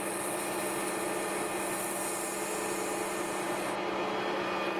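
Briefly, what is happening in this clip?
A few sharp metal clinks as a part is set in a lathe's three-jaw chuck.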